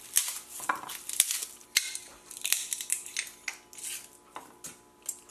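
Garlic cloves being broken off the head and crushed in a hand-held metal lime squeezer on a wooden cutting board: irregular sharp cracks, clicks and knocks of the metal press and splitting cloves.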